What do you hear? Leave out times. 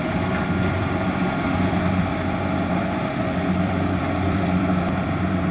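Kubota DC70 Plus combine harvester running steadily while cutting and threshing rice.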